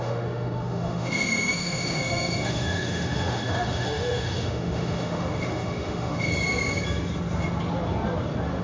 Máquina cortando pé de boi.
Machine cutting ox foot.
Brazil, 27 January 2018